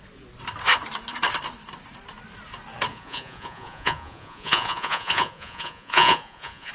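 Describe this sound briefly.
A series of irregular sharp clicks and knocks.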